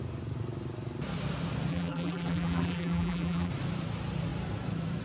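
Steady low engine hum, with a loud hiss joining about a second in.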